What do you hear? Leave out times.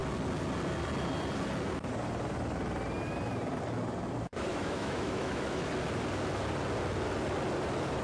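Police rescue helicopter's rotor and engine running loud and steady while it hovers over a rooftop, heard from inside the cabin at the open door. The sound dips for an instant a few times.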